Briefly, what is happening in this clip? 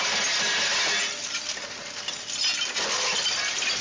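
Liebherr 944 demolition excavator tearing down a wall: masonry and debris breaking and crashing with clinks, loud and continuous.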